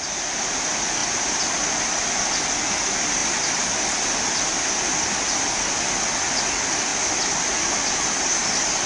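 Steady outdoor background noise, an even rushing hiss with a constant high-pitched whine over it and a few faint short chirps.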